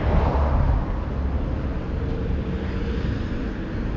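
Car traffic passing on a road: a steady noise with a heavy low rumble.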